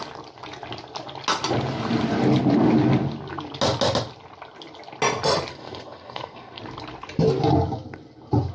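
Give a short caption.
Steel ladle stirring chicken curry in a steel pot: the wet gravy sloshing, with several sharp clinks and scrapes of the ladle against the pot's sides.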